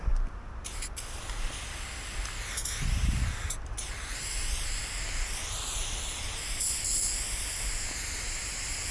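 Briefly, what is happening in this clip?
Aerosol spray-paint can (Ironlak) spraying in long continuous bursts, a steady hiss that wavers in tone.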